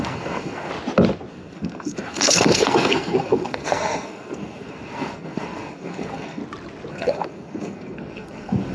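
Wind buffeting the microphone while choppy water slaps against the side of a kayak. About two seconds in there is a louder rush of noise lasting about a second.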